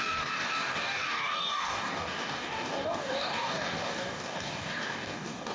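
High-pitched young women's voices shouting and calling in a reverberant sports hall: one long held call over the first two seconds, then shorter calls, with scattered sharp knocks throughout.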